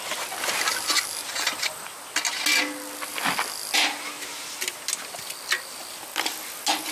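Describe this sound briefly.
Metal utensils and cookware being handled: scattered clinks and knocks.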